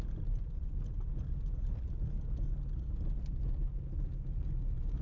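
Car being driven, heard from inside the cabin: a steady low rumble of engine and road noise, with faint scattered ticks and rattles.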